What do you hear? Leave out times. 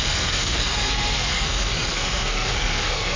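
Steady drone and hiss of an airport apron shuttle bus's engine heard from inside the cabin, with a thin high whine over it.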